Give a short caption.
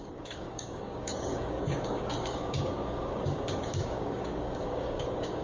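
Puppies' claws clicking and tapping on a vinyl tile floor and against the glass storm door and its threshold.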